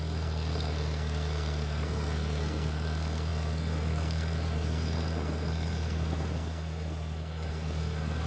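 Gasoline engine of a Farmall tractor running at a steady speed under way in high gear, in direct drive with the torque amplifier not engaged.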